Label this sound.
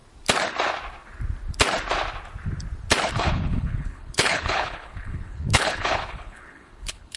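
revolver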